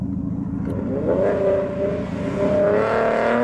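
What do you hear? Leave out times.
Ford Mustang's engine revving up and down as the car is driven hard through an autocross cone course, the throttle going on and off between the cones.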